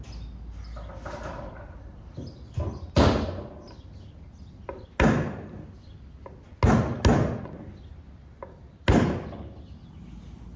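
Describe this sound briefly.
Sharp knocks, about a dozen at uneven intervals, some in quick twos and threes, each ringing out briefly.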